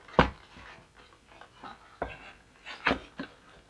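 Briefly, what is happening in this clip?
A cardboard webcam box and its inner packaging being handled and pulled apart: soft rustling and scraping of cardboard, broken by several sharp taps and knocks.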